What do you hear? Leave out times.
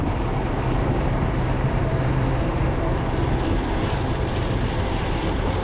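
Motor vehicle engines running steadily, with a continuous hum that rises and falls a little in pitch now and then.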